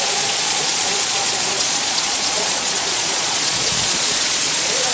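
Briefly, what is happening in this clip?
Heavy rain pouring down steadily, an even, unbroken hiss.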